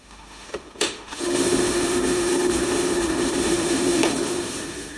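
A Jet 1015 mini wood lathe switched on with a click, running with a steady hum while a paper towel wet with denatured alcohol rubs with a hiss on the spinning pen blank, then switched off with a second click and winding down.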